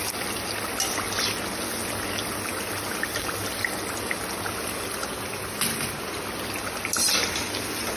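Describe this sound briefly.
Batter-coated bajji fritters deep-frying in hot oil.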